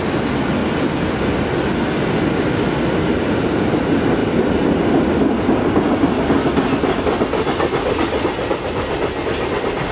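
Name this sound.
freight train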